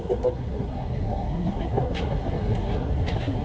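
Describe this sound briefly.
Wind on the microphone of a camera mounted on a hand-carried hang glider.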